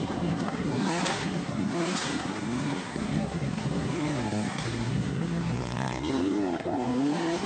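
Subaru Impreza rally car engine revving hard, its pitch rising and falling repeatedly through gear changes and throttle lifts as it drives the stage, with a couple of sharp cracks early on.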